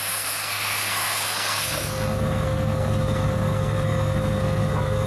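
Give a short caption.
Oxy-acetylene cutting torch hissing as it cuts through steel rail, over the steady hum of an engine running.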